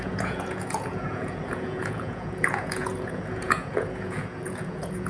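A person chewing food with the mouth closed: soft wet smacking with a few sharper clicks, the loudest about two and a half and three and a half seconds in.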